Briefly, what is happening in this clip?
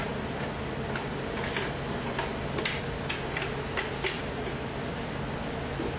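Scattered clinks and knocks of a glass blender jar and glassware being handled over a steady hum.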